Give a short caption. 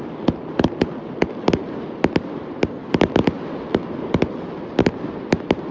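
Fireworks display going off.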